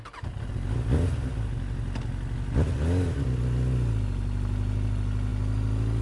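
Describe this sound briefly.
Motorcycle engine revving.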